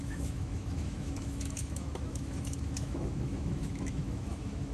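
Cabin sound of a Minuetto diesel regional train rolling slowly: a steady low rumble with a constant hum, and scattered sharp clicks and rattles.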